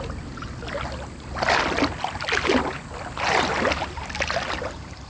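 Feet wading through shallow river water over a stony bed: a swish and slosh of water with each step, about one a second.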